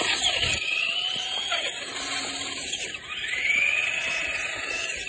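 Traxxas Slash RC short-course truck's electric motor whining, rising and falling in pitch several times as the throttle is worked.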